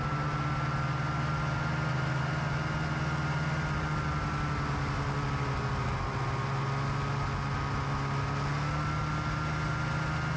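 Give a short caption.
Snowmobile engine running steadily while riding along a trail.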